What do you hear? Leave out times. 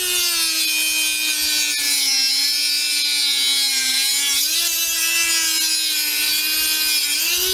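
Dremel rotary tool with a cut-off wheel spinning up to a high whine and cutting a slot into a seized soft-brass faucet trim sleeve, with a grinding hiss.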